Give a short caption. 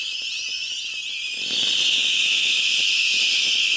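Stealth Fireworks 'Missile Madness' 1000-shot barrage firing whistling penlid missiles in rapid, overlapping succession: a continuous high screeching of many whistles at once, laced with crackles and bangs.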